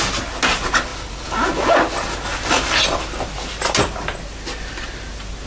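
Hands picking up and handling a clamp meter: a few short rustling scrapes in the first four seconds, then it goes quieter.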